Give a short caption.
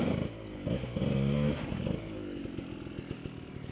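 Enduro dirt bike engine revving in repeated bursts, its pitch rising and falling, as the bike is ridden up a rocky climb under load.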